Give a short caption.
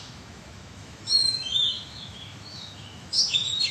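Oriental magpie-robin singing.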